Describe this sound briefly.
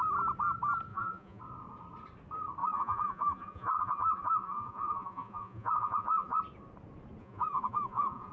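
Zebra dove (perkutut) singing.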